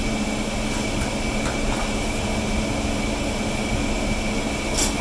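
Steady mechanical hum with an even hiss, like a fan or machine running, and a short sharp knock near the end as the fuel tank is worked loose by hand.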